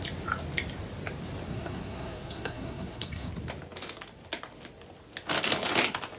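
A child chewing crunchy Nerds Gummy Clusters candy with her mouth closed: small, quiet, crisp crunches. About five and a half seconds in, a short loud crinkle of plastic snack packets being handled.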